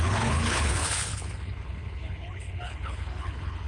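Side-by-side UTV engine running hard with the tires churning through deep mud, loudest in the first second and a half, then easing to a lower, steady run.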